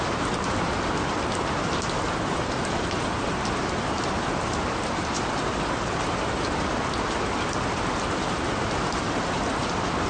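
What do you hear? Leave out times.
Steady rain: an even hiss of falling rain with scattered sharp taps of single drops.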